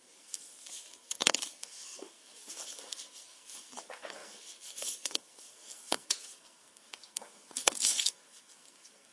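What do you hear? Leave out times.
Handling noise on a wooden table: irregular clicks and taps with short rustling and scraping in between.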